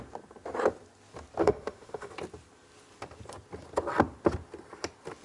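Several irregularly spaced knocks and clunks as a pleather-covered engine cover panel is pushed down into the BMW i8's rear compartment and its cam locks are turned.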